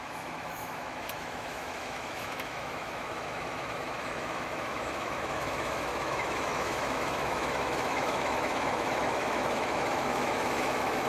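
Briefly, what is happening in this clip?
Class 47 diesel locomotive D1842, its Sulzer twin-bank engine running steadily and growing louder as it draws alongside an open carriage window.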